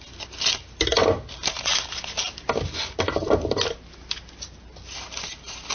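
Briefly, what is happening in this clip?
Fringe scissors snipping across folded brown paper bags, the stiff paper crinkling and rustling between cuts. The snips and crackles come irregularly.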